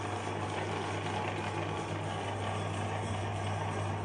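Electric meat grinder running steadily with a low motor hum, its auger grinding frozen ice cream bars.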